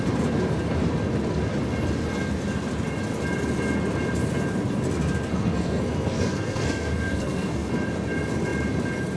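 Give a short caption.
Freight train of tank cars rolling past at steady speed: a continuous rumble and clatter of wheels on the rails, with a steady high-pitched ringing tone over it.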